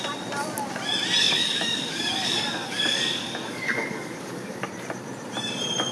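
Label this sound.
monkey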